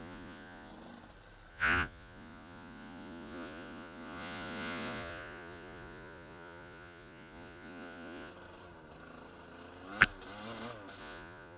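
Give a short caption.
Enduro motorcycle engine revving up and down, its pitch rising and falling repeatedly.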